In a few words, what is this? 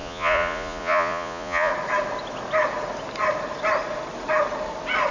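dog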